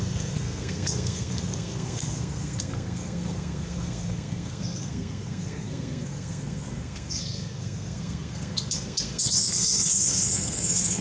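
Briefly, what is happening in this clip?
Outdoor ambience: scattered short high-pitched chirps over a steady low rumble.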